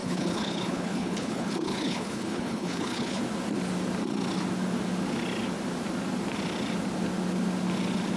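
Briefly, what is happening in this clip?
Domestic orange tabby cat purring steadily while being massaged.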